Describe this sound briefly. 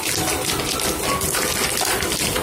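Dove and Caress soap slivers being lathered by hand: faint, continuous squishing and fine crackling of thick wet foam as it is squeezed and worked.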